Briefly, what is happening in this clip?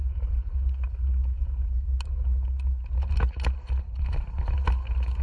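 Mountain bike ridden fast along a dirt trail, heard through a handlebar-mounted camera: constant heavy wind rumble on the microphone, with frequent clicks and rattles as the bike jolts over roots and bumps.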